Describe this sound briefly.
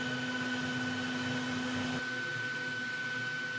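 CNC router spindle running steadily with a high, even whine as a thin carving bit mills into a wooden panel.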